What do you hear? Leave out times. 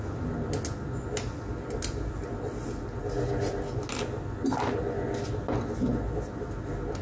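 Small metal parts and hand tools being handled on a workbench: a steel pick and screwdriver clicking, tapping and scraping against a cordless drill's motor and switch assembly, with a few sharper knocks.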